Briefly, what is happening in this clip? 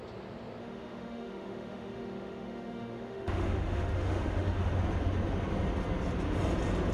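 Steady low diesel engine hum of a harbour tug working at a container ship's bow.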